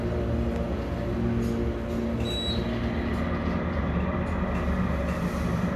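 Fujitec hydraulic elevator car descending, its hydraulic drive giving a steady low hum heard from inside the cab. A brief faint high beep sounds about two and a half seconds in.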